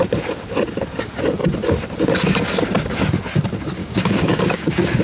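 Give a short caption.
Hands working the plastic latches of a cabin-filter cover under a car's glovebox: irregular clicks, knocks and scrapes of plastic.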